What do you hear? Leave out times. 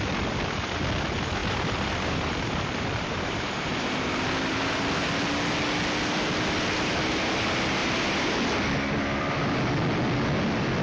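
Motorcycle riding at speed: loud wind rush over an on-bike camera microphone, with the engine running underneath.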